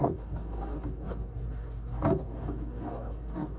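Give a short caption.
Small red 50-watt bulb being screwed into a lamp socket by hand: the metal screw base rubs and scrapes in the socket's threads, with a few sharper clicks, over a steady low hum.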